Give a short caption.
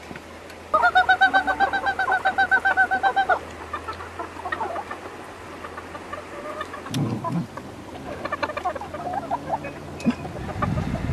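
Chickens clucking.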